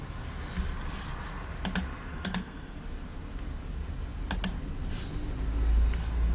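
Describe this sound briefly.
Three sharp double clicks of button presses at a computer, over a faint steady hum.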